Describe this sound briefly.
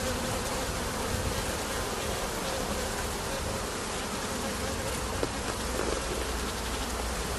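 Honeybees buzzing as they fly in and out at a hive entrance: a steady hum of many wings.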